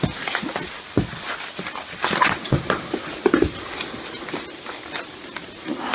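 Whippet puppy playing tug with a fabric toy on a wooden floor: scattered light clicks and knocks of paws scrabbling on the boards and the toy being jerked, busiest around the middle.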